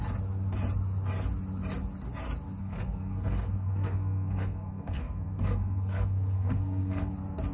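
Draw knife scraping bark off a log post in repeated pull strokes, about two a second, over a steady low hum.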